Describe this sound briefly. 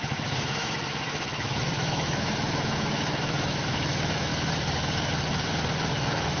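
Small all-terrain vehicle's engine running steadily as it works through deep snow.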